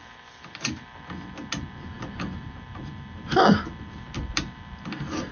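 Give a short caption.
A 1936 Delco R1116 tube radio chassis being handled and its tuning knob turned.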